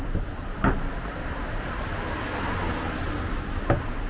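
City street ambience: a steady low rumble of traffic, with a sharp knock about a second in and two fainter ones near the end.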